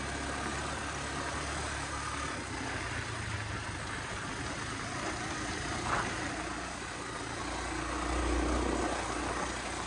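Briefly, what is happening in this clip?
Honda XR250R's single-cylinder four-stroke engine running as the bike is ridden along at speed.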